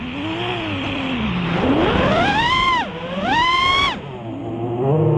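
Heard from the onboard camera, the FPV quadcopter's four Emax Eco 2207 1700 kV brushless motors on 6S whine as they spin Gemfan Hurricane 5146 props, and their pitch swoops with the throttle. The pitch dips just after the start, then climbs steeply to a high whine twice, about one and a half and three seconds in, cutting off sharply each time. A rush of prop wash runs through the middle.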